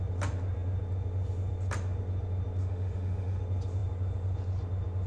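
ITX-Cheongchun electric train humming steadily at the platform as it starts to pull away on departure, with two sharp clicks about half a second and two seconds in.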